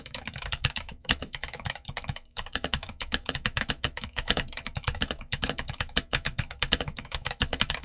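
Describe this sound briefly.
Continuous typing on a Redragon K685 mechanical keyboard with RD Red switches and DS OEM keycaps: a fast, dense run of keystroke clacks, broken by a few brief pauses.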